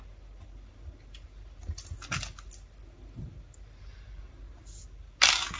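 Cats playing with toys: scattered light clicks and rustles, then a louder burst of rustling with sharp clicks near the end.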